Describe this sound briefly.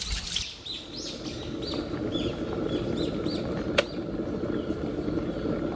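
Small birds chirping and twittering over and over, with tap water running over hands in the later part.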